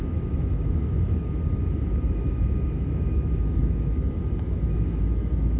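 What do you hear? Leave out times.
Inside the cabin of an Airbus A320-216 during its takeoff roll and liftoff: the CFM56-5B engines at takeoff power give a loud, steady deep rumble with a faint thin whine held above it.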